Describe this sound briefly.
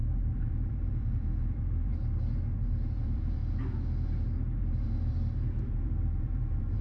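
Mini excavator's diesel engine running loud and steady, heard from inside the cab.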